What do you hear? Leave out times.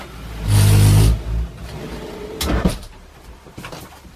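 A motorhome's sliding wooden bathroom wall being worked by hand: several sharp knocks and clicks of the panel and its catch.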